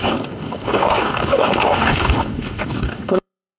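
Two hooked fish thrashing and splashing in muddy shallow water at the bank, with the loudest splashing in the middle. The sound ends in a sharp knock and a sudden cut to silence just before the end.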